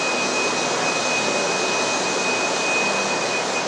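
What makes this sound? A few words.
machine noise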